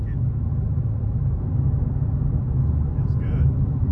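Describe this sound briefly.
Supercharged LT4 V8 of a C7 Corvette Z06, heard from inside the cabin as the car accelerates through the gears.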